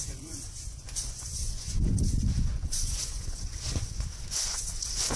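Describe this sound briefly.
Footsteps crunching irregularly over a beach of sand, dry seaweed and shell grit, with wind rumbling on the microphone and a few faint voices.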